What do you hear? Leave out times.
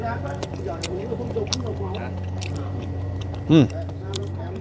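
A man chewing a bite of roast lamb rib close to the microphone.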